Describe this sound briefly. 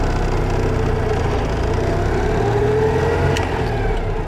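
1981 Citroën 2CV's small air-cooled flat-twin engine heard from inside the cabin, pulling the car away.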